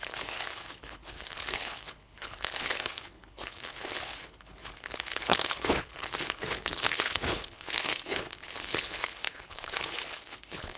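Glossy slime with sprinkles being stretched, folded and squeezed by hand, crackling and popping in repeated surges as air pockets in it burst.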